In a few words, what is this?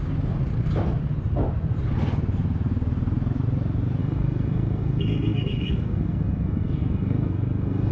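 motorcycle engine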